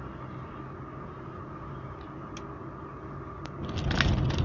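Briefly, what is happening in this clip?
A car's engine and road noise heard from inside the cabin as it drives through town.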